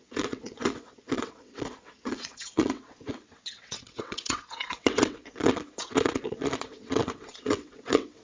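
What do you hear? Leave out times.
Close-up crunching of a person biting and chewing hard frozen ice, rapid crisp crunches one after another.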